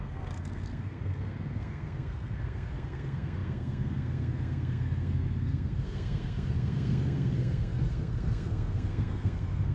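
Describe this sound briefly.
Street ambience: traffic passing on a nearby road under a steady low rumble, with faint indistinct voices now and then.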